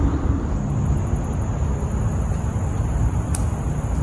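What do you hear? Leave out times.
A steady, high-pitched chorus of insects droning over a low rumble.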